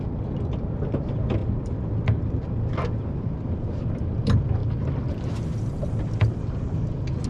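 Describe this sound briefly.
Steady low rumble of a small fishing boat at sea, with a few louder rushing swells of noise.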